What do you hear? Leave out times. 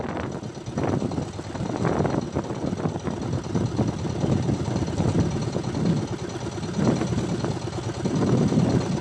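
Small engine of an outrigger fishing boat running steadily at low speed, mixed with wind and water noise.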